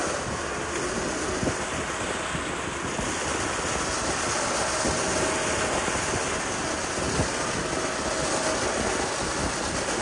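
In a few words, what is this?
construction machinery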